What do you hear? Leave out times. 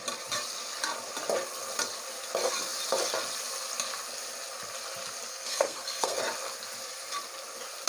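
Sliced onions sizzling in hot oil and ghee in an aluminium pressure cooker.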